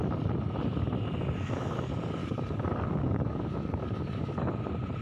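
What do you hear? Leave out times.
Ride-along sound from a motorcycle: wind rushing over the microphone mixed with the small motorcycle engine running steadily at road speed, with a thin steady whine running through it.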